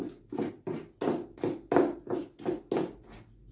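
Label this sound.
batter mixing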